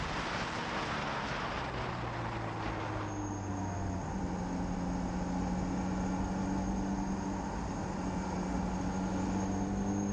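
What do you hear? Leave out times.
Motorcycle engine heard from an onboard camera, its revs rising and falling through the bends.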